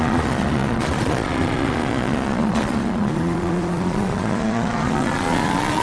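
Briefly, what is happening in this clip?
Victrip Janus e-bike's electric motor whining under pedal assist at about 20 mph, its pitch rising and falling over and over as the speed changes, with wind rushing on the microphone.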